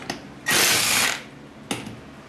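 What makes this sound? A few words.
power tool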